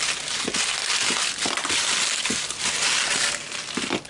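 Plastic courier mailer bag being pulled open and crumpled by hand: a continuous crinkling rustle of thin plastic with small crackles.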